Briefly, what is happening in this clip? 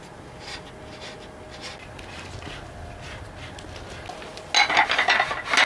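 Handling and assembling a folding wooden clothes rack: wooden slats and poles clacking and knocking together, with stretches of rustling as the parts are unwrapped from a cloth cover.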